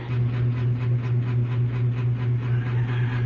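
A steady low machine hum with a fast, even pulse above it, as from a motor running in the room.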